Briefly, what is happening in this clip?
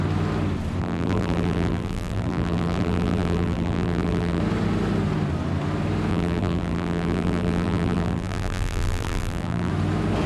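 RC scale Toyota Land Cruiser crawler's electric motor and drivetrain whining as it crawls over rough dirt.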